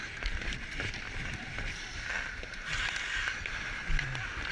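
Ice hockey skates scraping and carving on the ice, with sharp clacks of sticks and puck several times in the second half, the loudest about four seconds in.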